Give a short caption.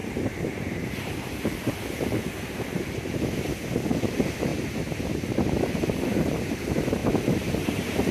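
Sea breeze blowing on the microphone in uneven gusts, over waves breaking on a rocky shore.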